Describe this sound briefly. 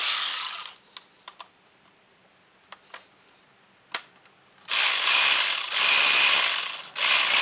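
Cordless electric ratchet spinning a spark-plug socket on an extension in several runs.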